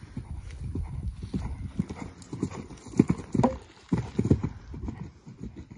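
Hoofbeats of a Trakehner gelding cantering on grass: a steady run of dull thuds. The strikes are loudest at take-off, stop briefly while the horse is in the air over a small jump about four seconds in, then pick up again with the landing.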